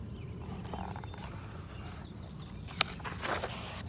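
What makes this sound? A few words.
book page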